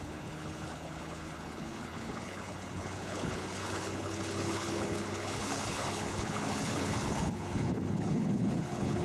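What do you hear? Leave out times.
Motorboat engine running over water, with rushing water and wind buffeting the microphone.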